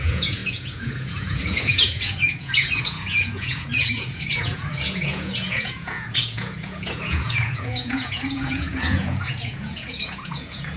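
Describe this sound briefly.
Many small birds chirping continuously, a dense chatter of rapid short high-pitched chirps.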